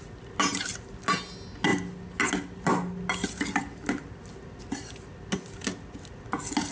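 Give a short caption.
A metal spoon stirring chunks of mango in a stainless steel mixing bowl: irregular clinks and scrapes against the bowl's side, some leaving the bowl ringing briefly.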